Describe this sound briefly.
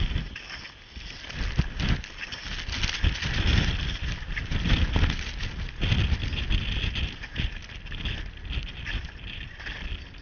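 Strong wind buffeting the microphone in gusts, with footsteps crunching in snow as the climbers walk uphill.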